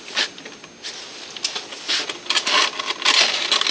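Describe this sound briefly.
Pet rats scrabbling about a wire cage with wood-shaving bedding: scattered scratches and rustles.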